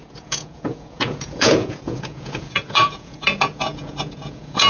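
Steel bolts and hardware clinking and tapping against the engine mounting lugs and frame as they are fitted through the motor mount holes: a string of small metallic clicks, with sharper knocks that ring briefly about one and a half seconds in, at three seconds and near the end.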